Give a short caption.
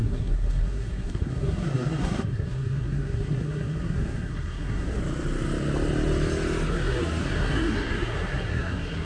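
Street traffic beside a beachfront road: motorbike and car engines passing with a steady low rumble.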